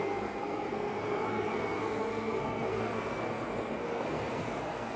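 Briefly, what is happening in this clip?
Seibu 3000 series electric train pulling out of a station and accelerating past: the traction motors whine, rising steadily in pitch, over the rumble and clatter of the wheels.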